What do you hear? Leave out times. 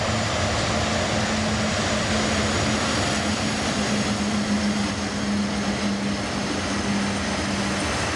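Freight train hauled by two red Crossrail electric locomotives passing close by: a loud continuous rumble and clatter of wheels on rail.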